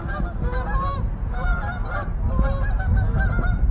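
A flock of geese flying overhead, many birds honking at once in short, overlapping calls.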